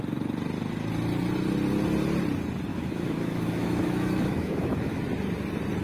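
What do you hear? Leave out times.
Motorbike engine running under way.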